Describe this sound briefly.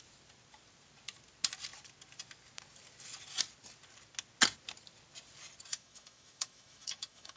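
Plastic housing of a First Alert SA67D smoke detector being handled and its cover put back on: a run of small clicks and knocks.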